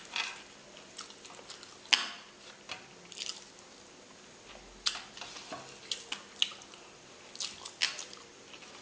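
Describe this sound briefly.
Close-up eating sounds from someone eating fish curry and rice by hand: wet chewing and smacking with irregular sharp clicks.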